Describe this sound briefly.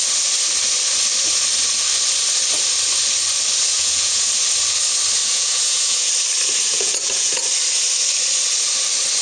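Chopped onion, garlic and green herbs sizzling in oil in the nonstick inner pot of a Mondial Pratic Cook electric pressure cooker, a steady hiss.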